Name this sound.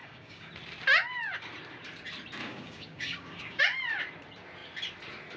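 parakeet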